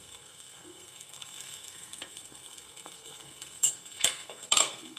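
A spoon stirs a small pan of chopped okra and grated coconut over a gas flame, with a faint sizzle. About four seconds in, the spoon scrapes and knocks loudly against the pan three times in quick succession.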